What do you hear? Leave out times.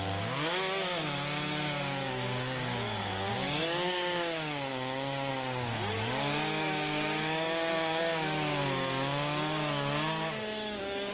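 Two-stroke Stihl chainsaw running close by, revved up and down again and again, at times held at high revs while cutting through conifer logs.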